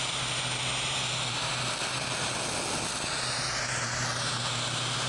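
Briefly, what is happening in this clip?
Tiny blowtorch flame hissing steadily as it plays on and melts a wedge of blue cheese.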